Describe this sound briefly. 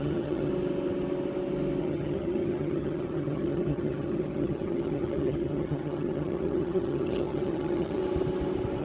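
Diesel locomotive engine working under power.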